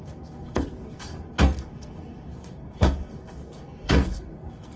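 Plastic cups and a concrete-filled plastic mold knocking on a worktable: four sharp knocks with lighter clicks between, the loudest about four seconds in.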